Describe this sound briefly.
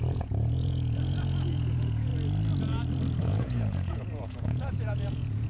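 BMW GS adventure motorcycle engine running at low revs, the note rising and falling with the throttle as it is ridden slowly off-road, with a few knocks.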